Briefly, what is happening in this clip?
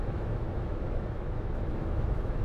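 Steady, low-pitched road and wind noise inside the cab of a Ford Transit-based RV cruising at highway speed. The fiberglass cab-over cap above is freshly lined with sound-absorbing foam, so the noise no longer sounds like an open window.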